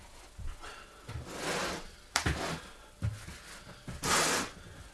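Weighted plastic buckets being lifted, shifted and set down on the floor: a series of dull thumps, with a couple of brief rustling scrapes between them.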